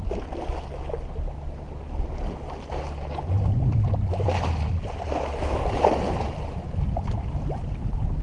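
Water rushing and lapping along a sailboat's hull under sail, with wind buffeting the microphone. The rush of water swells louder for a few seconds about midway, then settles back.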